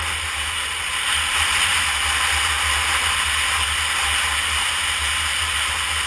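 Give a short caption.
Wind rushing over the microphone of a Honda CBR250R motorcycle riding at road speed, with the bike running underneath. The rush is loud and steady.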